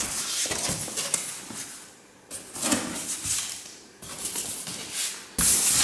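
Cardboard box flaps being pulled open and used boots shifted about inside the box: rustling and scraping in four bursts of a second or two each.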